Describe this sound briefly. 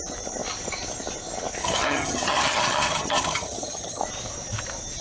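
Crickets chirping steadily.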